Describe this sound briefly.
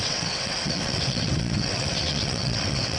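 Crickets and other night insects chirping steadily, over an uneven low rumble that swells several times.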